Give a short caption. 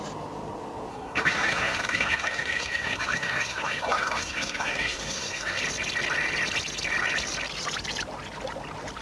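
Seawater rushing into a submarine's escape trunk as it is flooded: a low hum.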